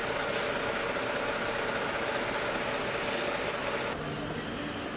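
Steady city street traffic noise, with the hum of vehicle engines running. A thin high whine sounds for about a second near the middle.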